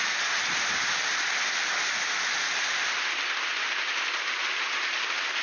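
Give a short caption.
Heavy rain and hail pelting down in a loud, steady, dense hiss.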